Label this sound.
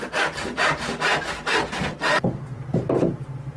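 handsaw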